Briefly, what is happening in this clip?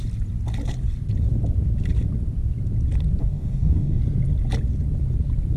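Steady low rumble of wind and water on the microphone around a small fishing boat.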